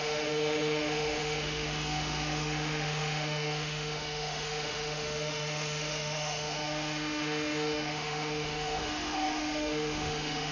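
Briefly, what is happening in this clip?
Steady droning hum of a motor or engine, holding one unchanging pitch throughout, under a light hiss.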